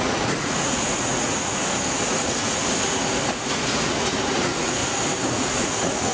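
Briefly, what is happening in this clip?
1999 Haas VF-3 CNC vertical mill running a program under power: steady machine noise with a high spindle whine that comes and goes and shifts pitch.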